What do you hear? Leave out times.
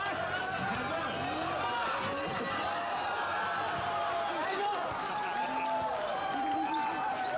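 A basketball bouncing on the court a few times, over many spectators shouting and talking at once.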